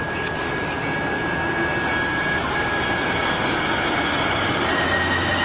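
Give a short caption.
Kinki Sharyo light rail train arriving and slowing to a stop at the platform.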